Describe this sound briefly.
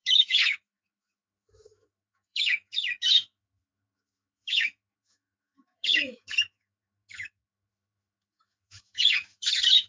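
Budgerigars chirping in short separate calls with pauses between.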